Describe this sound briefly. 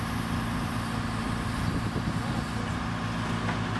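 High-reach demolition excavator's diesel engine running steadily. Several times its grapple tears at the charred wooden roof framing, with sharp cracking and splintering of wood.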